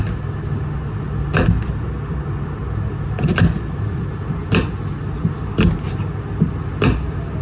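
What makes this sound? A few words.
knocks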